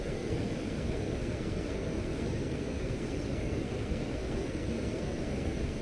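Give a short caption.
Steady rushing of flowing river water, an even noise that neither swells nor breaks.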